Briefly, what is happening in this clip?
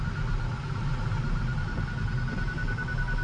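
A glider's audio variometer beeping rapidly and steadily in strong lift while circling in a thermal.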